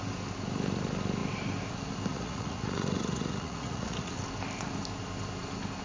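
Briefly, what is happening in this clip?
Long-haired domestic cat purring steadily, close up.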